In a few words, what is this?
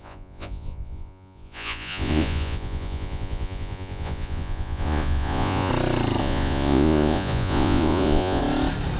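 motorcycle engine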